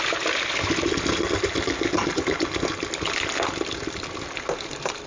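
Hot cooking water pouring from a stainless steel pot into a metal colander in a sink, followed by sliced boiled yellow squash sliding out and pattering into the colander as a quick run of small soft ticks. A few single louder knocks come near the end.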